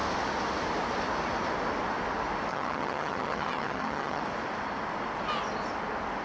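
Diesel multiple unit running away from the platform, a steady rumble of engine and wheels on rail that fades slowly as it recedes. Two brief high chirps come about three and a half and five and a half seconds in.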